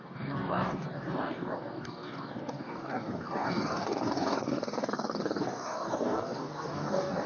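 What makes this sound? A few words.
helicopter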